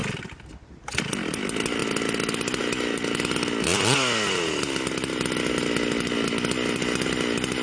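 Two-stroke chainsaw fitted with a big bore kit and advanced ignition timing being pull-started. A pull on the starter cord, then it fires and catches about a second in. It revs up and back down once around four seconds in, then settles into a steady idle. It starts easily.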